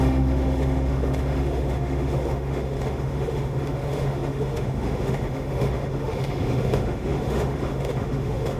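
A vehicle engine running steadily at a low idle, a constant low hum, with faint street noise. The tail of a tune on a flute or pipes fades out in the first couple of seconds.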